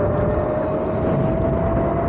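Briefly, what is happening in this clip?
Electric dirt bike accelerating, its motor whine rising steadily in pitch, under heavy wind rush on a helmet-mounted microphone.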